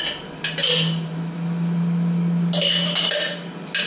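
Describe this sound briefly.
Kitchen clatter: cutlery, jars and dishes clinking against each other and the worktop in short bursts of sharp clinks.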